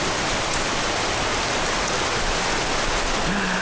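Rain falling steadily, an even hiss that swells and eases a little.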